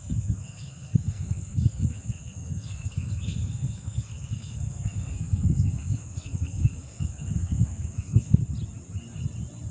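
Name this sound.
insects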